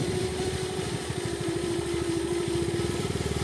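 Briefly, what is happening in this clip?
Mini bike's small engine running while riding along.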